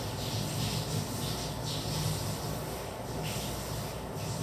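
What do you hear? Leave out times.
A creamy mixture simmering in a red enamelled cast-iron casserole on an electric hob: a steady hiss with irregular swells of bubbling and sizzling.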